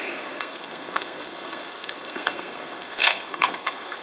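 A hen's eggshell being cracked by hand: a few faint taps, then one sharp crack about three seconds in, followed by smaller clicks as the shell is broken open.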